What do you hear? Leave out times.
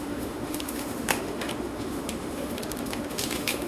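Close-up eating sounds of a sauced blue crab seafood boil: wet chewing, sucking and smacking.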